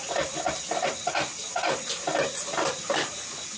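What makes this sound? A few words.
bamboo tube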